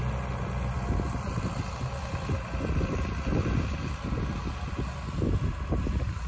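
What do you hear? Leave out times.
New Holland 8340 tractor's factory-turbocharged six-cylinder diesel engine working under load while the tractor pushes soil with a front blade.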